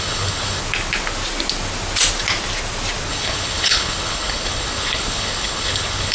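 Scattered light metallic clicks and taps as a Husqvarna 235R brushcutter's carburetor is handled on the bench, about a dozen over a few seconds, the sharpest about two seconds in, over a steady low hum.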